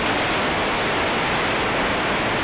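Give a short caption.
Storforsen's large rapids.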